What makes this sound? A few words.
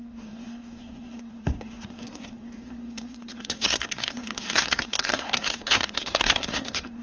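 wax pack wrapper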